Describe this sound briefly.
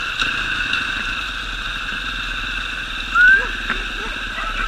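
Enduro dirt bike engine running at a steady, even pitch while riding a rough dirt trail, with scattered sharp knocks and clatter from stones and bumps.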